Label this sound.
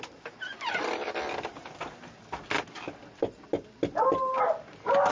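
dog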